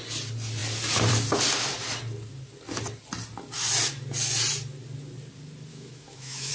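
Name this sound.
cardboard box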